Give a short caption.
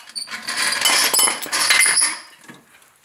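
Socket ratchet clicking in repeated bursts of short strokes as the nut on the drag link tie rod end's ball stud is run down and tightened at the pitman arm.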